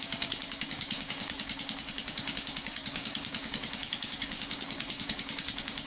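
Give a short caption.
Petter diesel engine running steadily at constant speed, fuelled on pure jatropha oil, with an even, fast firing beat and a steady hum.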